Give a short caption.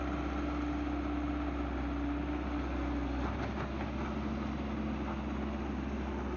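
Cat E120B excavator's diesel engine running steadily: a constant low drone, with a higher hum that swells and fades a few times.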